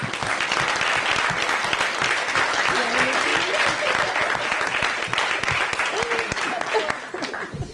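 Audience applauding: dense clapping from many hands that dies away near the end, with a few voices underneath.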